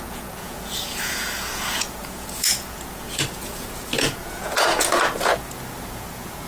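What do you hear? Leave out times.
Gloved hands handling small plastic and metal action-figure parts, a toy katana and its sheath among them. It goes as a run of sharp clicks and taps.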